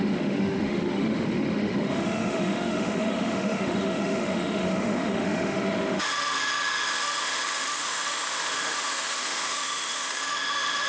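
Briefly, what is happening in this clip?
Workshop machining in three parts. First, a power grinder grinds steel.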